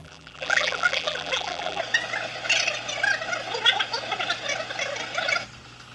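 A rapid, chattering run of short animal-like chirps and calls, many overlapping, starting about half a second in and cutting off suddenly about five and a half seconds in.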